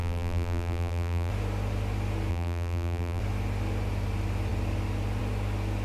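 Steady low hum made of several constant tones, over a faint even hiss: the background noise of the recording.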